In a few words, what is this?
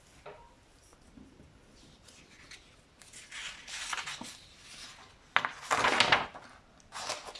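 paper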